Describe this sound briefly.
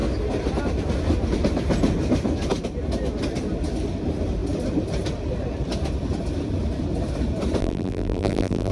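Local passenger train running along the track, heard from inside the carriage at an open window: a steady rumble of wheels on the rails with irregular clicks and clacks over the rail joints.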